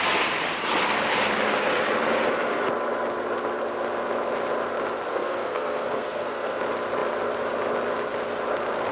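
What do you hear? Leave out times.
Car engine running steadily while the car is driven.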